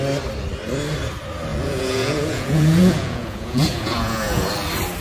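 Two-stroke dirt bike engine revving up and down under throttle while being ridden, its pitch rising and falling, with a sharp rise about three seconds in and a quick blip soon after.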